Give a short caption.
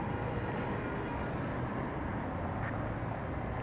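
Steady city street traffic noise, cars driving past, over a continuous low engine drone.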